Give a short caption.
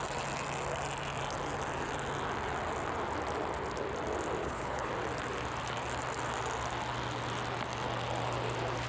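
Steady outdoor background noise.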